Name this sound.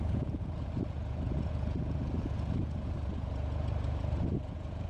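aircraft engine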